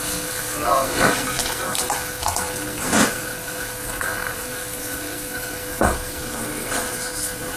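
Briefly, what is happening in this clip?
Guinness Black Lager being poured from its glass bottle into a glass, with faint splashing and a few glassy clicks.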